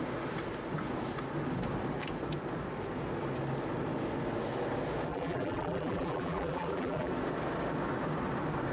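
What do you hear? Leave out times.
Inside the cabin of a Volkswagen Up 1.0 with a three-cylinder petrol engine, driving.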